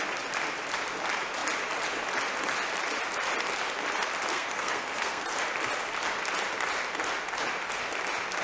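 Audience applauding steadily in a hall, a dense patter of many hands clapping.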